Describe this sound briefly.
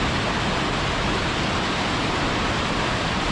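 A waterfall's steady, even rush of falling water.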